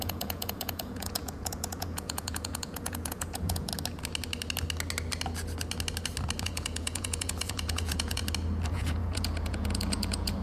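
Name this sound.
mouse click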